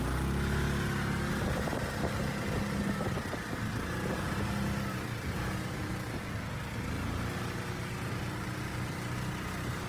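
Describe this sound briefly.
ATV engine running, rising and falling with the throttle as it circles on snow, with a whine above it that rises and falls.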